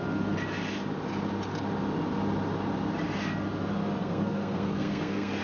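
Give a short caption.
Excavator's diesel engine running steadily under load as it lifts a steel trench shoring box on chains, heard from inside the cab: a continuous low drone with a few brief hisses.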